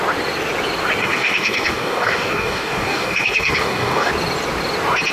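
A chorus of frogs croaking, with a loud rattling call about every two seconds and fainter calls between.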